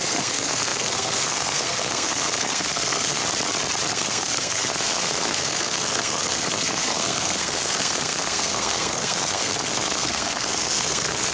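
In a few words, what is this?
rain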